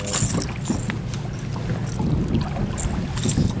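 Choppy lake water lapping and splashing against the side of a boat as a hooked largemouth bass is drawn in at the surface, with a few brief splashes.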